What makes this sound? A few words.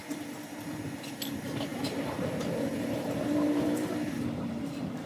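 vehicle engine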